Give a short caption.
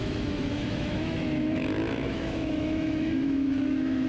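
Motorcycle engines running on the move, their pitch rising and falling as they rev, with more than one bike heard at once at times.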